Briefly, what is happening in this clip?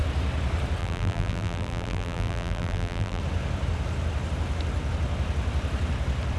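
Low, steady drone of a large car ferry's engines as the ship comes in through fog.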